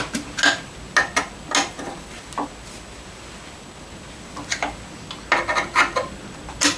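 Sharp metal clicks and taps of a hex key being seated in and turning the screws that hold the retaining strips on the shaper's main casting, in two bursts of several clicks each, one at the start and one near the end.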